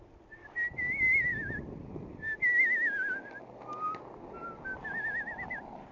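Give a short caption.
A person whistling a tune in several short, wavering phrases.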